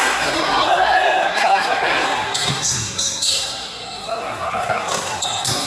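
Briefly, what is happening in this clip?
A basketball being dribbled and bounced on a hardwood court during play, heard as repeated sharp knocks, with players' voices calling out and echoing in a large sports hall.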